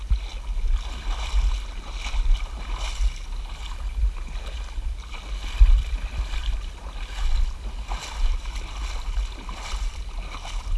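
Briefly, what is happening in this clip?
Shallow water sloshing and splashing in irregular bursts as a person wades through a mangrove field, over a constant low buffeting rumble on the microphone.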